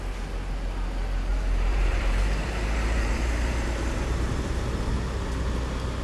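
Large intercity coach bus driving slowly past with a low engine rumble, loudest about two seconds in, then fading as it moves away.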